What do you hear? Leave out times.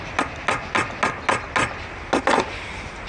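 A hammer striking a wood chisel that is cutting a hinge recess into the edge of a wooden board.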